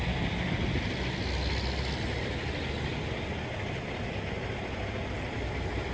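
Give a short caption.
Diesel engine of a 2018 International LT truck idling steadily, a low even engine note with no revving.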